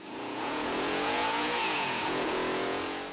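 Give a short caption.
A car engine revving under hard acceleration over road and wind noise. It fades in quickly.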